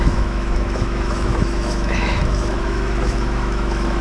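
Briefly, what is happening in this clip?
An engine running steadily with a constant low hum.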